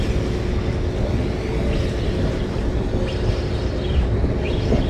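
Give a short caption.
Steady low machinery hum and rumble from a moored cargo ship, with a constant droning tone and a few faint high chirps over it.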